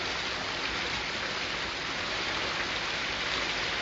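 Steady rain falling, heard as a soft, even hiss.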